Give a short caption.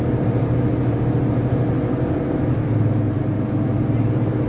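Passenger hovercraft running over the water: a steady droning hum from its engines and twin ducted propellers, its pitch wavering slightly.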